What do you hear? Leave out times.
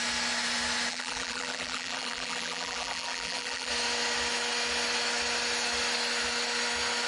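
CNC router spindle running at a steady high speed, a continuous whine with a hiss.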